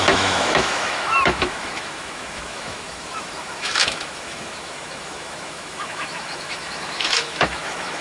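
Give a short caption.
A scattered series of sharp knocks and clunks of hard objects.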